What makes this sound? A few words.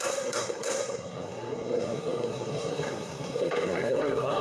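hammer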